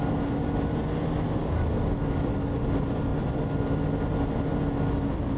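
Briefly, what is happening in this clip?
Motorcycle engine running steadily at highway cruising speed, with wind and road noise over it.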